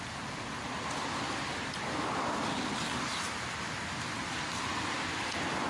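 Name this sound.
traffic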